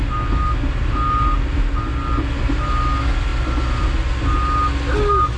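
Hyundai excavator's travel alarm beeping while the machine reverses, about one beep every three-quarters of a second, with its Perkins diesel engine running underneath. The beeps stop about five seconds in as travel stops.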